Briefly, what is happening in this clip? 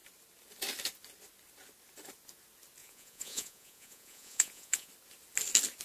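A tortoise biting and chewing watermelon flesh.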